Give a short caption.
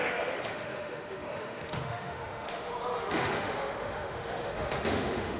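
Futsal ball being kicked and bouncing on a hard sports-hall floor, with short high squeaks of players' shoes and players' shouts, all echoing in a large hall.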